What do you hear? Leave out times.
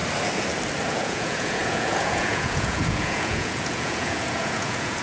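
Steady rain from Hurricane Sandy falling outdoors, an even hiss.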